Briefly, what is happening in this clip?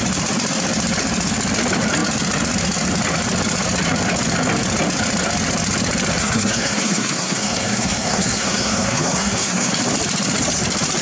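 Kobelco SK200 excavator's diesel engine running steadily as the machine works its boom and bucket.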